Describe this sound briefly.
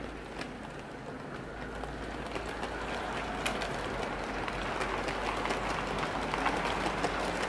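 HO-scale model passenger train rolling past on the track, its wheels rattling and clicking over the rails.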